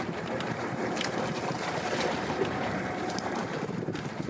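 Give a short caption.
Escort boat's engine running steadily, under a haze of wind and water noise.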